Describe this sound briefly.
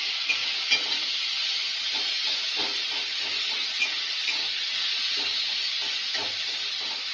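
Chopped tomatoes sizzling steadily in hot oil in a metal kadai.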